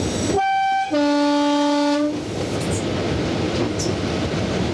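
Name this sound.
train horn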